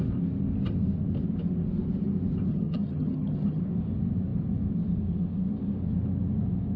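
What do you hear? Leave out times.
An engine running steadily at a constant speed.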